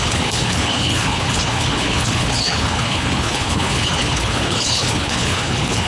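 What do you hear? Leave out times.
Light rain.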